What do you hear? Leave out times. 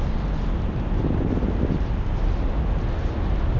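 Wind rushing over a paraglider pilot's camera microphone in flight: a steady, loud buffeting that is heaviest in the low end.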